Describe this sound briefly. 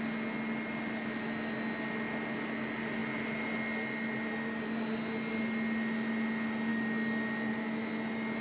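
Electric motors of Xylem centrifugal pump sets running steadily: a continuous machine hum with a steady low tone and a high whine.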